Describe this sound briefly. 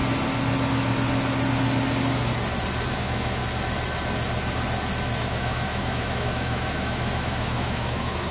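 Steady high-pitched insect chorus, a continuous trilling drone that does not change, with a faint low hum underneath.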